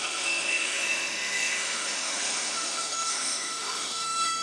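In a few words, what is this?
bandsaw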